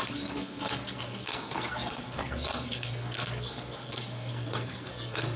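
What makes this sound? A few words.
rice chewing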